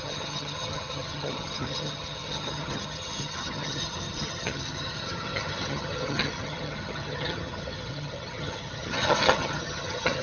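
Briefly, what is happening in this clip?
Hitachi hydraulic excavator working with its diesel engine running steadily. Bursts of clatter and knocking come as its bucket digs and drops soil and rocks into a dump truck's steel bed.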